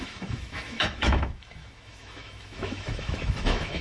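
A sharp knock about a second in, followed at once by a low thud, then faint low rumbling.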